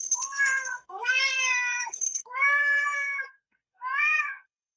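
Domestic cat meowing four times: three long drawn-out meows of about a second each and a shorter fourth one, separated by brief silences. A faint high-pitched tone and a few clicks come at the very start.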